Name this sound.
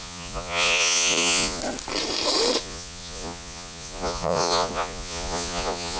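chewing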